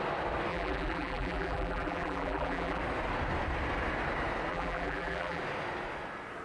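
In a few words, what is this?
jet engine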